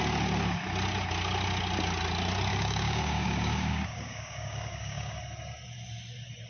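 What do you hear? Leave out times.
Tractor diesel engine running steadily under load with a low, even drone.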